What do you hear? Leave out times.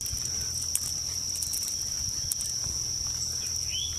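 Outdoor insect chorus.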